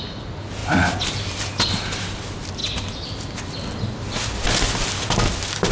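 Footsteps on a floor: a run of light steps starting about two-thirds of the way in, as people walk away across the room.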